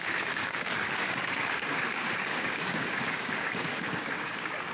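Arena crowd applauding: dense, steady clapping that begins to die away near the end.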